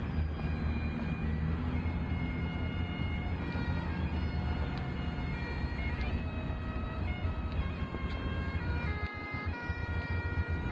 walk across embankment bridge
Screeching train with its grinding of brakes. Then halfway across busker playing bagpipes.
16 May, ~15:00